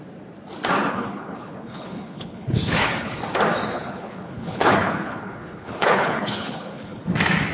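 Squash rally: the ball cracking off the racket and smacking against the court walls, about seven sharp hits roughly a second or so apart, the first about a second in. Each hit rings on in the large hall.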